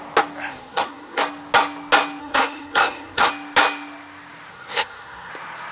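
Hammer striking metal ten times in a steady rhythm, about two and a half blows a second, with a metallic ring under the blows, then one lighter knock about five seconds in.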